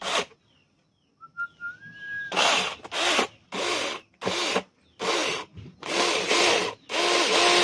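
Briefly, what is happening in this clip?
Cordless 21-volt electric mini chainsaw cutting into a log, its motor starting and stopping in many short trigger bursts.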